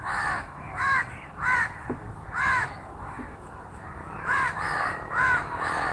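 Crows cawing, a series of short harsh calls, about one every half second to a second, with a pause in the middle.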